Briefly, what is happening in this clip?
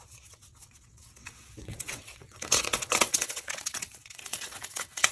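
Plastic packaging crinkling as it is handled.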